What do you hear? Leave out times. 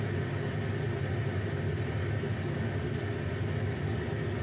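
A steady low mechanical hum with a rumble, unchanging in level.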